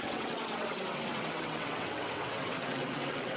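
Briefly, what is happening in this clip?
Helicopter flying past close by, its rotor and engine noise loud and steady.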